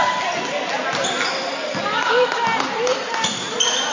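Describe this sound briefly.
Loud gym noise from a basketball game.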